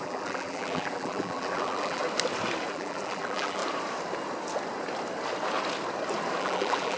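Storm-surge river water running high and choppy, sloshing against a quay wall and a flooded railed platform. It makes a steady rush with occasional small splashes, and some wind underneath.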